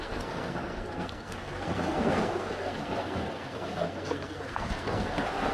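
Steady wash of the sea against the rocks of a breakwater, with wind on the microphone.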